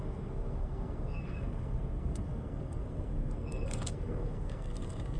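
Steady low rumble of shop background noise, with a few light clicks scattered through it.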